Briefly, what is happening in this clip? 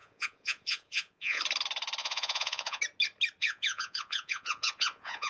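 High-pitched animal calls.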